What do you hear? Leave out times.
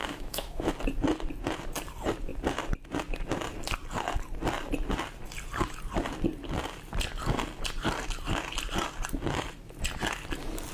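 Someone chewing and crunching matcha-dusted ice close to the microphone: a dense, unbroken run of crisp crackles and bites.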